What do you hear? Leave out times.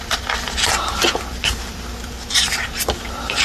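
Sticker-book pages being flipped: faint, irregular papery flicks and rustles as the sheets are turned one after another.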